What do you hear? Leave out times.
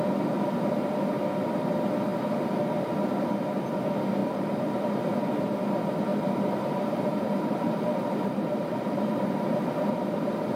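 Steady cabin noise of a Boeing 777-200 airliner in cruise, heard inside the cabin at a window seat over the wing: a constant rush of engine and airflow noise with a few steady hums under it.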